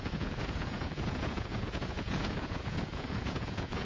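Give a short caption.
Steady rush of a locomotive-hauled intercity passenger train running at speed, with wind buffeting the microphone over the low rumble of the wheels on the rails.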